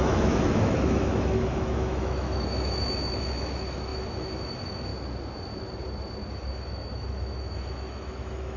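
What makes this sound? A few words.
diesel train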